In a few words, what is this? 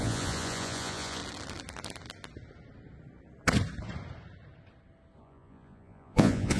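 firework shell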